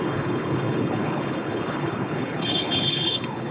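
Steady street traffic noise, with a short, high vehicle horn toot a little under three seconds in.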